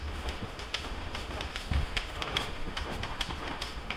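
Footsteps on a hardwood floor: a Rhodesian Ridgeback's claws clicking irregularly, along with a person's shoes stepping as they walk together.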